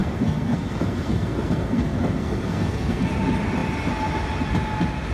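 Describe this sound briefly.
Freight train of open-top wagons passing close by.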